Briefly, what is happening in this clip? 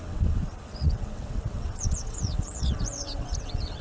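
Northern lapwings calling in flight.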